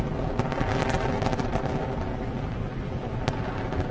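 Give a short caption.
Falcon 9 rocket's nine Merlin engines during ascent: a crackling rumble with rapid pops, slowly fading as the rocket climbs away.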